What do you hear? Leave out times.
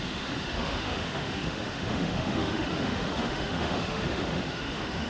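Steady rumbling wind noise buffeting the microphone over choppy open sea, mixed with the rush of the water, with no clear engine note.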